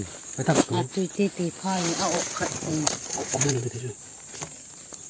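A person talking in short, broken phrases, with a quieter pause a little after the middle.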